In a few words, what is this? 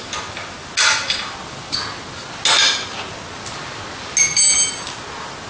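cordless drill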